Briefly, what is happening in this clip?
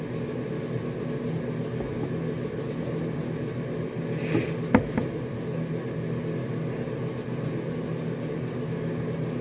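A steady mechanical hum with several pitched lines holds throughout. A few short knocks break in.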